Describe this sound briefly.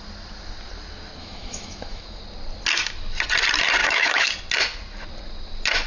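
A pair of whitetail deer antlers being rattled, clashed and ground together by hand.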